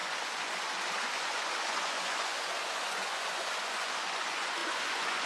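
A woodland stream running close by: a steady, even rush of water.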